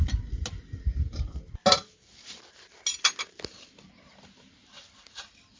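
A low rumble that cuts off abruptly about one and a half seconds in, followed by scattered light clinks and taps of tea things being handled: glasses, a metal tray and kettles.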